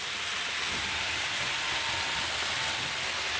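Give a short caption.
Model trains running fast around the layout: a steady rushing hiss of wheels on the track, with a faint steady whine.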